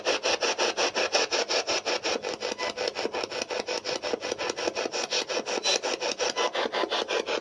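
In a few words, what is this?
spirit box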